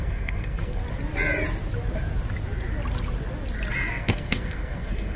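A crow cawing faintly twice, about two seconds apart, with a single sharp click just after the second call.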